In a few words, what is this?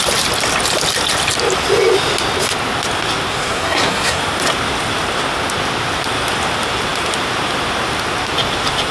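pouring water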